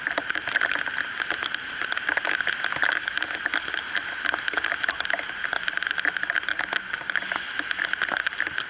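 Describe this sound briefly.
Steady rain falling on a wet street, a constant hiss with dense fine tapping of drops, and cars passing now and then on the wet road.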